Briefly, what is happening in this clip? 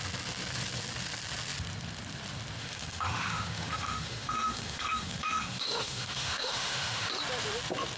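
Garlic, chili and lemongrass frying in a carbon-steel wok over a wood fire.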